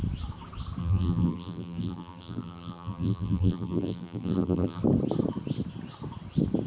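Crickets or cicadas droning steadily, with a high chirp repeating about three times a second. Soft, irregular low thuds and rustling sit underneath.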